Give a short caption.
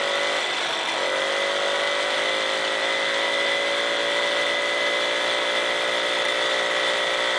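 Solex 2200 moped's single-cylinder two-stroke engine running steadily on a bench test. It is fitted with a big three-transfer-port 39.5 cylinder held back by a standard intake pipe.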